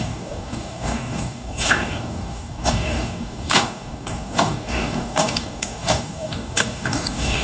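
Slime being stretched, folded and pressed by hand, giving small irregular clicks and pops, the loudest about three and a half seconds in.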